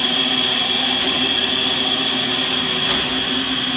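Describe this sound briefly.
Medicine ball wall balls.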